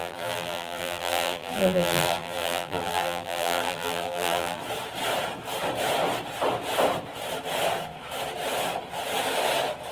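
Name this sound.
plaster screeding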